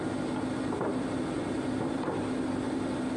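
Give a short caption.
MSP-800 multi-blade circular saw machine running and ripping glued plywood boards fed through on its driven rollers: a steady loud saw-and-motor noise over a low hum, with a few single knocks as the boards pass through.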